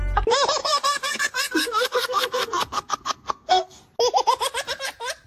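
High-pitched laughter in rapid ha-ha-ha pulses, one long run and then, after a short break about four seconds in, a shorter one.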